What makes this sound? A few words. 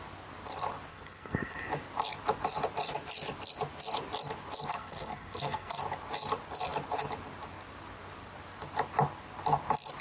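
ratchet wrench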